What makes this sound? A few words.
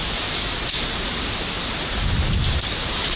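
computer mouse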